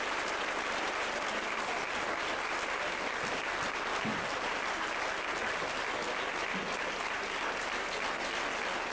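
Audience applauding: dense, steady clapping from a hall full of people.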